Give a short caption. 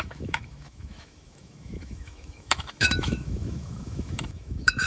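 Metal mess tin and its lid being handled, giving a quick run of sharp clicks and clinks. Later a metal spoon knocks and clinks in the tin as sauce is spooned over the food.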